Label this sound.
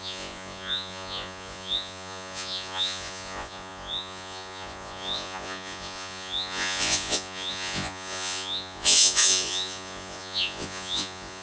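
bird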